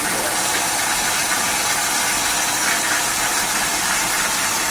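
Steady hiss of covered pots cooking on a lit gas stove, with potato greens in palm oil steaming and frying under a closed lid.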